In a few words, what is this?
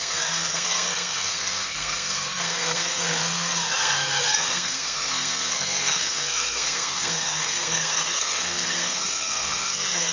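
circular saw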